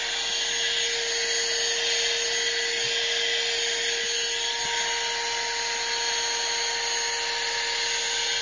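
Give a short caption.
Bergmann Stunner handheld car vacuum cleaner with a 150 W motor running steadily, a continuous high-pitched whine, as its nozzle sucks dust off a rubber floor mat.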